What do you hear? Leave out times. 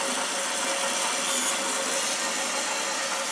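A BAS 315 band saw running steadily while slicing a carrot into rounds, with several short high hisses as the blade goes through the carrot.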